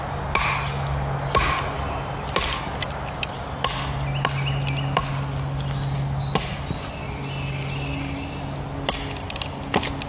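Sharp wooden knocks as a branch used as a baton strikes the spine of a Ka-Bar Becker BK2 knife, driving its thick 1095 high-carbon steel blade into an upright log. About eight blows come at uneven intervals of roughly a second.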